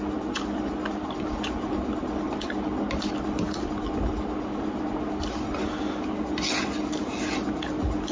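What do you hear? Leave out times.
A person eating with her fingers from a plate: chewing and mouth sounds, with scattered small clicks and taps of hand and food against the plate. A steady low hum runs underneath.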